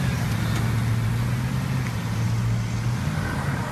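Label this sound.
car engine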